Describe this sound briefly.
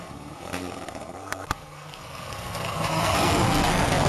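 Rally cars passing at speed one after another, each swelling up loud and fading away, about six in all. Their engines rev hard, the pitch climbing and dropping back with each gear change.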